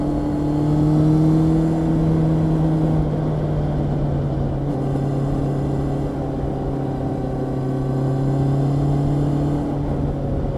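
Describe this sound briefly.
Honda CB650R's inline-four engine running under way, heard raw from the bike. Its pitch climbs and falls back several times as the throttle is worked.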